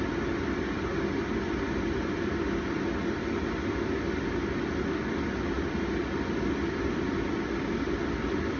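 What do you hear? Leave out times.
Steady hum and rushing noise of a gas stovetop kitchen while a whole chicken simmers in soy sauce braise.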